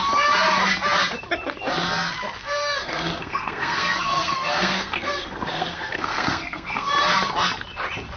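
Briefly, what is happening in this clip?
Mixed farmyard flock of geese, ducks and chickens calling.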